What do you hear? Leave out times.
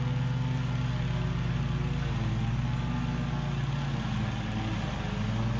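Gas-powered string trimmers running steadily while cutting tall, overgrown grass.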